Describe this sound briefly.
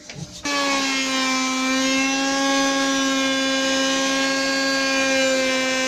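Handheld router with a 50 mm bearing-guided flush trim cutter, trimming a pine brace flush to a template.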